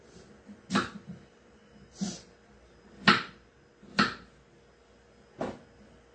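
Kitchen knife cutting a peeled potato and knocking on a wooden chopping board, about seven separate sharp knocks spaced roughly a second apart.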